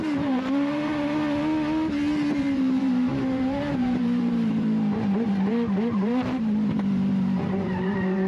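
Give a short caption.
Motorcycle engine of a lightweight Legend race car, heard from inside its cockpit, revving up and falling back again and again as it is driven hard around a tight course. It is not running right on this lap: the driver suspects it is running rich or lean, which he puts down to carburettor jets clogged by ethanol-fouled fuel.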